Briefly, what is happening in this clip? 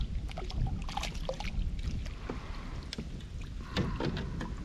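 A small hooked smallmouth bass splashing at the surface beside a kayak and being scooped up in a landing net, with scattered light splashes, clicks and knocks of gear against the hull over a low rumble of wind on the microphone.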